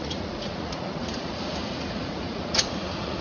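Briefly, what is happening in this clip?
Stainless steel hoop clamp clicking as it is fitted around a vacuum conveyor hopper.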